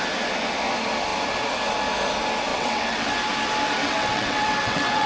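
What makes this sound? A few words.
machine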